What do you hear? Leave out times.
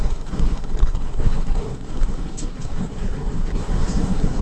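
Subaru WRX race car's turbocharged flat-four engine, heard from inside the cabin, running hard on track.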